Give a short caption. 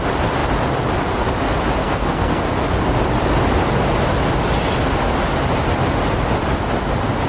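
Category 4 hurricane wind and wind-driven rain.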